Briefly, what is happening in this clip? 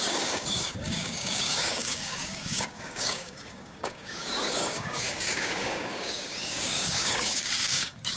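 Radio-controlled monster truck driving over gravel: its motor whines up and down with the throttle while the tyres scrabble and crunch over the stones.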